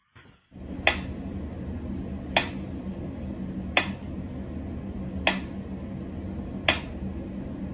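Mechanical pyramid metronome ticking slowly, a sharp tick about every second and a half, over a low steady hum.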